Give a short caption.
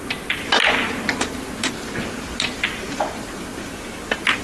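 Scattered, irregular light clicks and taps over a faint steady hum.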